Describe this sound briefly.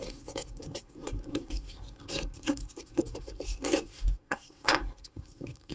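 A hand file rasping over a rusted metal fitting of an old rifle, alternating with a steel pick scraping caked grime from around a fitting set in the wooden stock. The strokes come in quick runs with short breaks between them, broken by a few sharp tool knocks.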